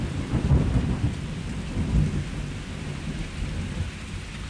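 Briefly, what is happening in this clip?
Thunderstorm.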